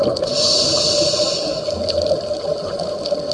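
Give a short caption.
Scuba diver breathing through a regulator underwater.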